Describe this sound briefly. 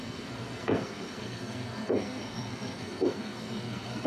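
Cast-iron gas burner parts clanking and knocking against a stainless steel range as they are handled and set down.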